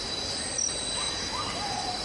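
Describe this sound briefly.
Forest ambience.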